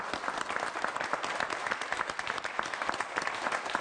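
Studio audience applauding: many people clapping steadily together.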